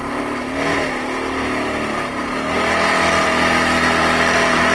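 Taotao 150cc ATV's single-cylinder engine revving up as the quad gets moving on the trail. It gets louder about three seconds in and then runs steadily under throttle.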